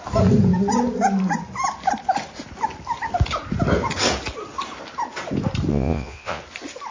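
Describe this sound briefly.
Eighteen-day-old Dalmatian puppies squeaking and whimpering again and again.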